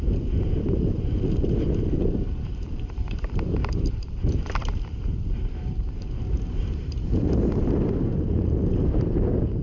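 Wind buffeting the microphone of a mountain bike rider on a trail, with the bike rattling and clicking over rough ground. The wind rumble eases for a few seconds around the middle, where the clicks and rattles stand out, then comes back loud near the end.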